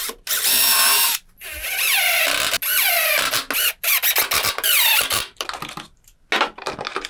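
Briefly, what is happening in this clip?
Cordless drill running in a series of short bursts, about a dozen in all, as screws are driven to join the plywood pieces of a jig; each run is a high whine, some rising in pitch as the motor spins up.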